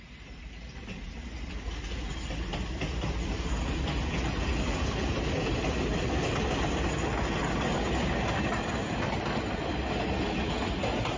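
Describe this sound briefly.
R68A New York subway train passing close by, its steel wheels rumbling and clicking over the rail joints.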